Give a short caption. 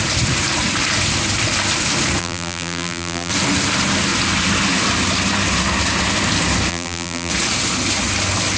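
Steady rain falling: an even hiss with fine, dense drop patter.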